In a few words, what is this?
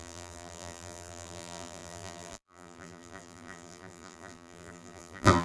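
pouring chickpeas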